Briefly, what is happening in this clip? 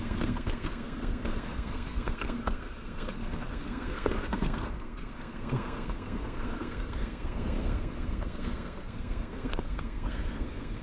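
Mountain bike riding a dirt trail: steady tyre noise over dirt and rock, with scattered knocks and rattles from the bike and wind rumbling on the microphone.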